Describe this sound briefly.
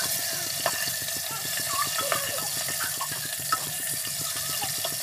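Whole spices and bay leaves sizzling in hot mustard oil in a pressure cooker: a steady hiss with small scattered pops and crackles.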